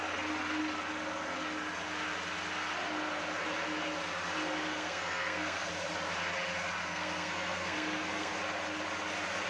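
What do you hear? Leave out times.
Small petrol-engine vibrating plate compactor running steadily as its plate works over newly laid interlocking concrete paving blocks, bedding them in.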